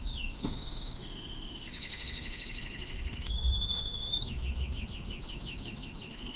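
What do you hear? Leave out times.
Songbirds singing continuously.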